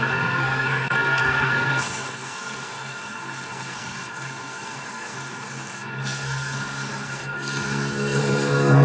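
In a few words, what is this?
lathe sanding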